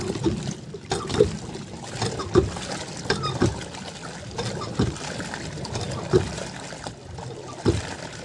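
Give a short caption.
Water pouring from a pipe into plastic buckets, with scattered knocks.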